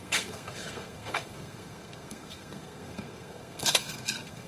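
Light metallic clicks of the parts of a Hydro Gear PW hydraulic pump being handled during disassembly: two single clicks, then a short clatter a little under four seconds in.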